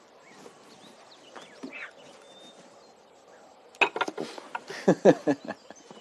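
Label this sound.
voice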